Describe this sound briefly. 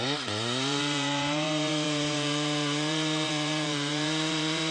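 Large two-stroke chainsaw running at high revs while cutting wood, its engine note dipping and climbing back several times as the throttle is eased and reopened.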